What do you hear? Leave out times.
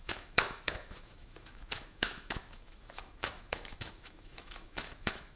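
A tarot deck being shuffled by hand, hand to hand.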